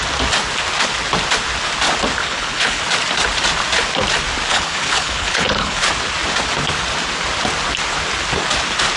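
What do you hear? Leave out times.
Rain falling steadily.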